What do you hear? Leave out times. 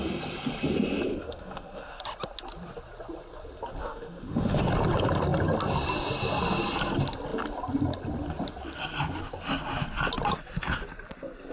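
Scuba diver breathing through a regulator underwater.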